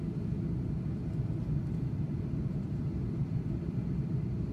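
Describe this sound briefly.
Steady low rumble of jet engines and rushing air heard inside an airliner cabin while descending to land, with a faint high whine running under it.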